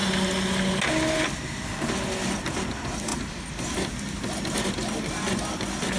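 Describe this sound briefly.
Epson L3110 inkjet printer printing a nozzle check page: its motors run steadily as the sheet feeds and the print head works.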